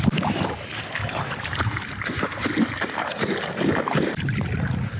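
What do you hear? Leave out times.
Water lapping and splashing against a float tube, with many small, quick splashes.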